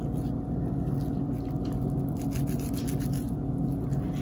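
Hands squeezing and rolling a ball of damp grated soap scraps: faint, irregular gritty rubbing and crackling of the packed crumbs between the palms, over a low steady hum.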